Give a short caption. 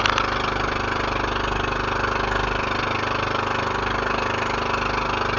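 Engine of a motorized outrigger boat (bangka) running steadily underway, over a constant hiss of water and wind along the hull.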